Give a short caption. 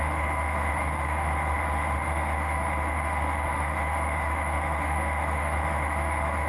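Single-engine light aircraft's engine and propeller running steadily at constant pitch in level flight, heard inside the cabin.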